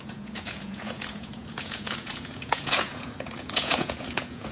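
Foil wrapper of a Panini Illusions basketball card pack being crinkled and torn open by hand: a run of faint crackling rustles, with a few sharper crinkles near the middle.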